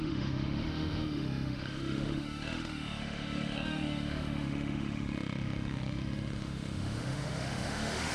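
Off-road 4x4's engine running hard and steady, its pitch rising and falling several times in the second half as the throttle is worked.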